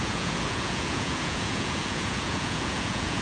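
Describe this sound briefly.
Water pouring over a concrete dam spillway: a steady, even rush of falling water.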